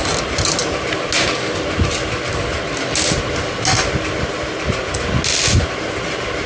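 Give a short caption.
Hand screwdriver driving screws through a sheet-steel PC cabinet's drive bay into a hard disk: scattered small metallic clicks and scrapes at an uneven pace.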